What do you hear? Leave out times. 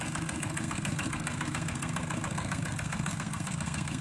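Single-cylinder diesel engine of a two-wheel walking tractor running steadily as it pulls a trailer, with a fast, even chugging.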